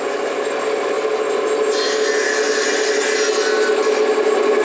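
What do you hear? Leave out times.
Woodworking machinery running steadily.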